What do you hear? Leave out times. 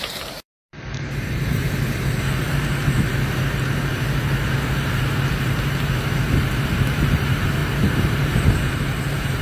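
Fire engine's diesel running steadily, with a low hum underneath.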